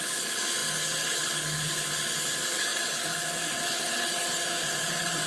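Grizzly G0704 benchtop milling machine, converted to CNC, with its belt-driven spindle running at 4,500 RPM while a 1/16-inch end mill cuts the tooth profile of a Delrin disc. It makes a steady high whine with a lower hum that comes and goes. The belt drive is a little noisy, which the owner puts down to pulley wobble from pulleys bored oversize.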